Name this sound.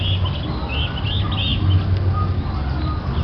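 birds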